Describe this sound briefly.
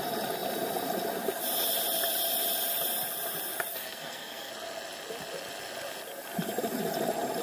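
Scuba diver breathing underwater through a regulator.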